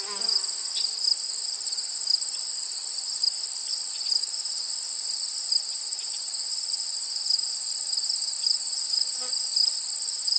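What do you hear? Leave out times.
A steady, high-pitched chorus of crickets chirring in a field.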